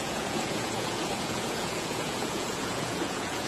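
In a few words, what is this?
water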